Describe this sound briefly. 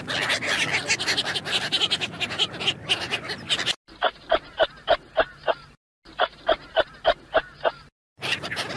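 Sea otters calling.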